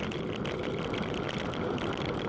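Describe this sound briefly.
Loud, steady wind rush buffeting a cyclist's camera microphone, the sound of a bicycle moving fast on a mountain-road descent.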